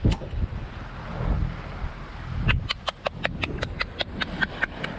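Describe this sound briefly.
Wind buffeting the microphone and waves rushing past a sailing yacht's hull.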